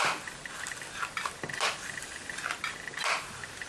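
Hair straightener being clamped and handled: three sharp clicks about a second and a half apart, with faint ticks between them.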